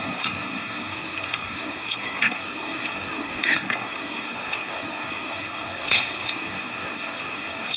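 Eggs being cracked against the rim of a bowl: a few sharp taps of shell on the rim, with a pair about six seconds in and the loudest near the end, and softer crackles of breaking shell in between.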